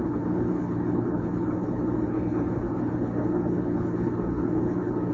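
Steady low hum of a running machine, unchanging throughout, with no distinct events.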